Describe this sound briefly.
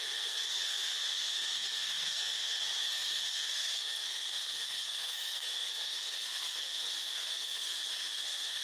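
Steady, unbroken high-pitched drone of an insect chorus in forest trees.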